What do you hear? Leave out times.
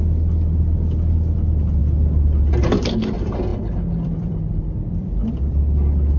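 Car driving on a sandy dirt track, heard from inside the cabin: a steady low rumble of engine and road.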